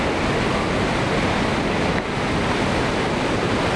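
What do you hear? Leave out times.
Tsunami floodwater surging through a town and over a seawall: a steady, dense rushing of churning water.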